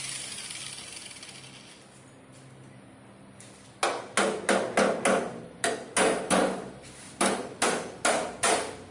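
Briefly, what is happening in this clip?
Angle grinder cutting into the rusted steel chassis rear cross member of a Series Land Rover 88, a steady loud whine and hiss.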